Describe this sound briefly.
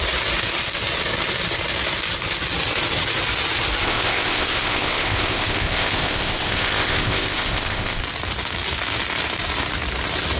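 Green fir branches burning in open flames over a washing-machine-drum fire pit, crackling steadily.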